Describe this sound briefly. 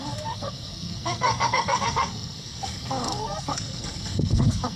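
Backyard chickens clucking softly as they forage.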